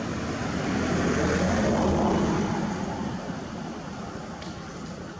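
A passing engine: a steady motor noise that swells to its loudest about one and a half seconds in and then fades away.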